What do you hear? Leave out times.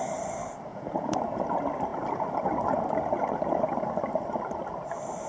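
Scuba diver breathing through a regulator, heard underwater.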